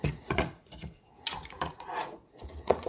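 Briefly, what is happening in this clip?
Parts of a SyQuest SparQ external drive being put back together by hand, with a screwdriver: irregular clicks, knocks and rubbing of plastic casing and circuit board.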